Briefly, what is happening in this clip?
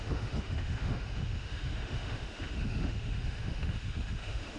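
Mountain bike riding down a dirt trail: tyres rumbling and crunching over the ground, with frequent clicks and rattles from the bike.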